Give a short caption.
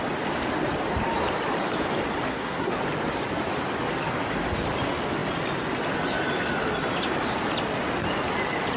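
River water running steadily over shallow rapids, a continuous rushing.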